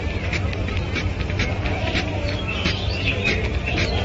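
Graphite pencil scratching across drawing paper in quick, short hatching strokes, about two a second, laying down a very dark shading tone, over a steady low hum.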